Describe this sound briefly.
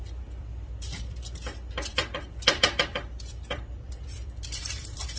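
Hands patting dry seasoning rub onto a rack of pork ribs on crinkly aluminum foil.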